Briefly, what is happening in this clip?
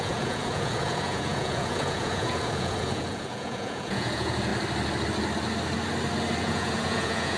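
Tracked excavator's diesel engine running under load as its bucket rips a tree stump out of the ground.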